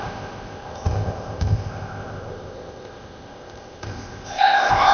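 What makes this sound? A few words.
basketball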